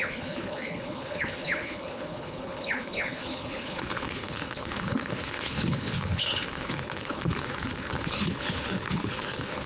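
Rain starting to fall: scattered raindrops pattering, growing thicker about four seconds in. Before that, a steady high-pitched insect call and a few short falling bird chirps; the insect call stops as the patter picks up.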